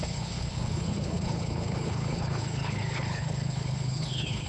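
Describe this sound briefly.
Forest ambience: a steady high insect drone over a low background rumble.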